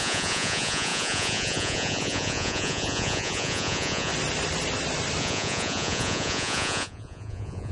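Door-mounted M134 Minigun, a six-barrel 7.62 mm rotary machine gun, firing from a Black Hawk helicopter in one long unbroken burst that cuts off abruptly about seven seconds in. After it stops, the helicopter's low engine and rotor drone is heard inside the cabin.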